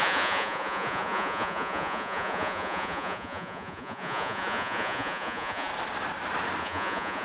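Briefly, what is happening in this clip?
City street traffic noise: a steady rush of passing vehicles that swells and eases, with a couple of brief lulls.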